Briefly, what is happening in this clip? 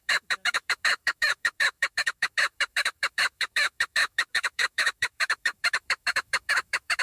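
Female chukar partridge calling.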